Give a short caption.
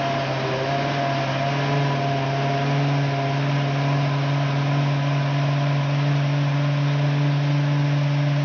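Countertop blender motor running steadily at high speed, puréeing drained whole peeled tomatoes with dried spices.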